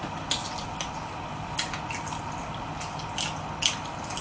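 Wet chewing and lip-smacking of a man eating jokbal (braised pig's trotters) close to the microphone: irregular short smacks and clicks, a few a second, over a low steady hum.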